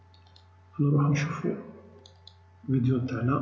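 A few faint computer mouse clicks, short and sharp, in the gaps between stretches of a man talking.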